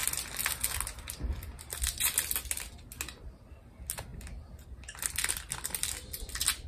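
Shiny plastic wrapper of a Bubu Lubu mini candy bar crinkling and rustling as it is handled and opened by hand: quick crackles in two spells, with a quieter lull in the middle.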